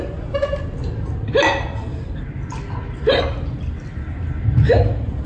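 A woman hiccuping four times at a steady pace, about one and a half seconds apart, each a short sharp catch in the throat. The hiccups come while she is eating very hot, chilli-laden instant ramen, a common trigger for them.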